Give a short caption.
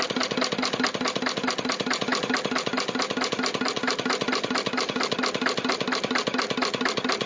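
Single-cylinder Lister CS 9/1 (JP1) stationary diesel engine running steadily, each firing stroke a sharp, even knock in a fast rhythm over a constant hum.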